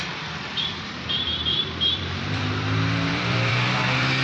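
Tractor diesel engine running and speeding up, its pitch rising steadily and getting louder from about two seconds in. A few short high chirps sound before that.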